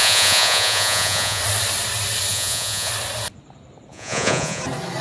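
Hot beef broth poured from an aluminium jug into a large aluminium cooking pot, a steady gushing hiss that cuts off abruptly about three and a half seconds in.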